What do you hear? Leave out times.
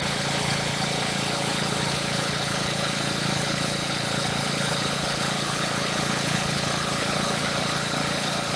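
Small gasoline generator engine running steadily at constant speed, with hydrogen added to its intake and its exhaust gases recirculated.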